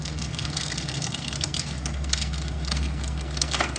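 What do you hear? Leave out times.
Large plastic chip bag crinkling and crackling irregularly as it is handled, over a steady low hum.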